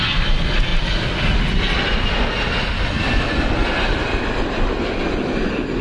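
Airbus A320 jet engines at takeoff thrust as the airliner rolls down the runway and lifts off: a loud, steady rumble with a hiss on top.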